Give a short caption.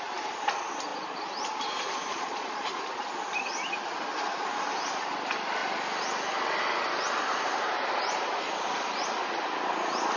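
Outdoor forest ambience.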